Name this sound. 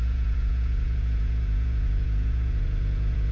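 car exhaust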